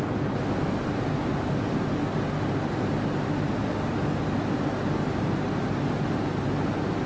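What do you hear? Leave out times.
Steady hum and rushing noise of an AM class electric multiple unit standing in the platform as it powers up, its auxiliary fans and equipment running with a faint low drone underneath.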